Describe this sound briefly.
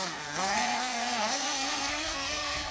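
Small two-stroke engine of a radio-controlled off-road buggy running at high pitch, its pitch repeatedly rising and falling as the throttle is opened and closed.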